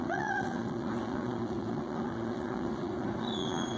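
Puppies playing rough: one gives a short yelp about a third of a second in, and a thin, high whine comes near the end, over a steady low hum.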